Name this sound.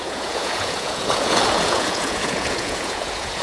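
sea waves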